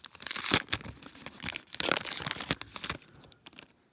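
Baseball-card pack wrapper crinkling and tearing in a run of quick bursts as it is ripped open and the cards are pulled out, for about three seconds.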